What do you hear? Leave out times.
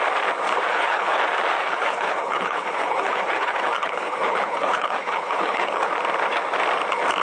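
Road bike rolling along asphalt: a steady rush of tyre and wind noise.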